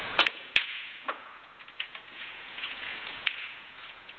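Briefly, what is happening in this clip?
Snooker balls clicking: a cue tip strikes the cue ball and the balls knock together.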